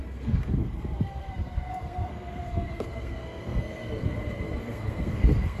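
Southern Class 377 Electrostar electric multiple unit running into the platform and slowing to stop, with a low rumble and a whine that slowly falls in pitch as it slows. A faint steady high tone comes in about two seconds in.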